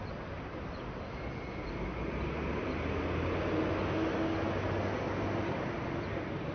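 City street traffic noise, with a low vehicle engine rumble that swells louder from about two seconds in.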